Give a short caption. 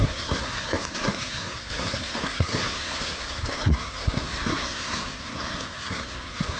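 A grey Quarter Horse gelding wading through a shallow creek under a rider, its legs splashing and sloshing through the water, with irregular heavy thuds of hooves striking the stony bottom.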